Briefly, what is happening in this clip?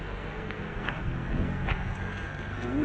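Low steady hum of a standing passenger train under background voices, with a few short clicks.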